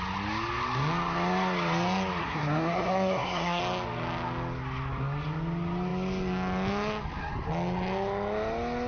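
Cars drifting on concrete: an engine revving up and down through the slides, then climbing in long rising revs, with tyres squealing hard throughout.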